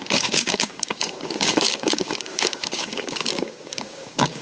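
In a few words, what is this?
rustling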